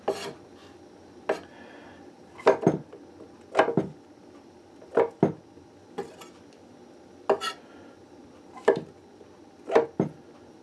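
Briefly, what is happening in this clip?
Kitchen knife blade knocking on a wooden butcher-block cutting board while quartering cremini mushrooms.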